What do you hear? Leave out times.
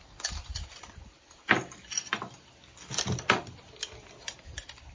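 A Whip Bat swing trainer being handled as it comes out of its nylon drawstring bag: rustling fabric and the clinking and jangling of its metal rings and clips, in irregular bursts with a few sharper clinks.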